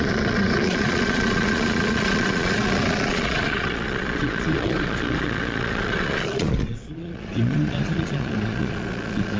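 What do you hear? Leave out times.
The 2008 Hyundai Porter II's diesel engine idling steadily, heard through its open engine bay.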